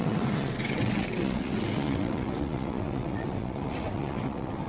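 Steady rumble and road noise of a moving vehicle, heard from aboard it.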